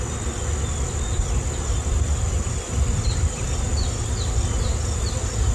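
Honeybees buzzing in the air around an open hive, over a steady high-pitched insect trill and a low rumble.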